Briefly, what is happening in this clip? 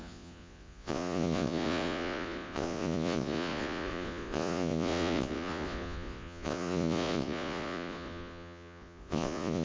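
Consumer fireworks battery (cake) firing shot after shot.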